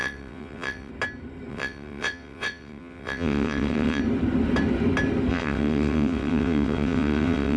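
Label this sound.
hammer and anvil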